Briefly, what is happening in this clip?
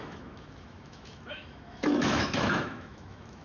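Several sudden bangs and knocks from work on steel beams.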